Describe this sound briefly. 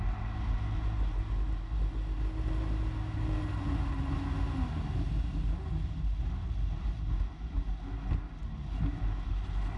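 Personal watercraft engine running at speed, its pitch wavering and dipping a few times, over the rush of water and wind buffeting the microphone.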